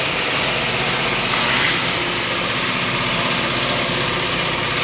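Electric sewing machine running steadily as fabric is fed under the needle.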